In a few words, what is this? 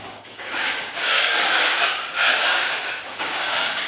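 trowel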